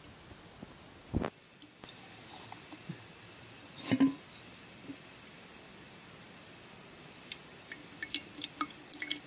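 A cricket chirping in a steady, high-pitched, evenly pulsing trill, starting just after a sharp click about a second in. A dull knock comes around three and a half seconds in, and small wet clicks near the end come from hands working butter in buttermilk in a steel bowl.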